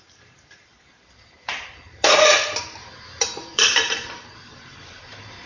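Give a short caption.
Metal cookware clanking at the stove: four sharp clanks.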